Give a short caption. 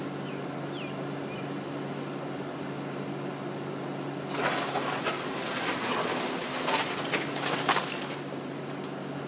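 Komatsu hydraulic excavator's diesel engine running steadily as its demolition grapple works at a brick wall.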